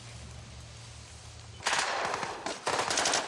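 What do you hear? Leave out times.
A low steady hum.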